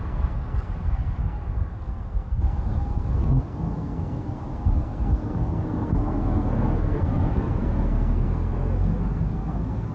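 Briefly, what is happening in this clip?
Road-racing bicycles of a peloton going by on brick pavers, a rush of tyres and freewheels, with a low rumble of wind on the microphone.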